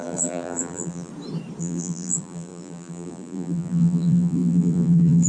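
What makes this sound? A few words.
bird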